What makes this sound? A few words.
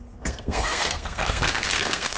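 handling noise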